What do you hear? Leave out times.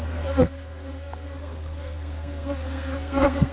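Honeybees buzzing in a steady swarm hum around an open hive as its frames are lifted out, with a few sharp knocks.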